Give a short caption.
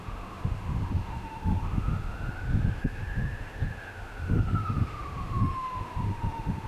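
A siren wailing.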